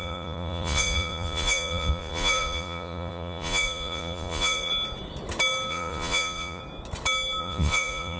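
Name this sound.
crossing bell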